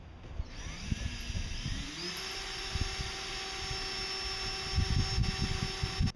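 Cordless drill spinning up with a rising whine, then running at a steady speed with its bit working at a joint in the aluminium wakeboard tower tubing. A few low knocks come near the end, and then the drill stops suddenly.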